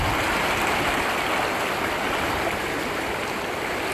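Small sea waves washing and lapping over shoreline rocks: a steady wash of water.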